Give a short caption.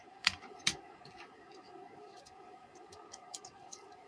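Scattered light clicks and taps from handling a car stereo's circuit board and a USB flash drive on a workbench.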